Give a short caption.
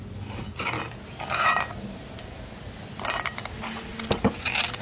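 Metal spoon stirring and scraping thick dough around a glass bowl, in several short scraping strokes with a few sharp clicks of the spoon against the glass.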